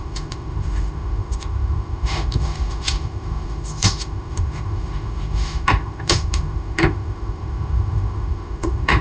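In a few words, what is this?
scissors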